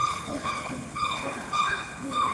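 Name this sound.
chimpanzee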